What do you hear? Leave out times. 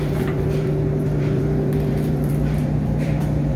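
Steady low hum with faint scattered clicks and taps.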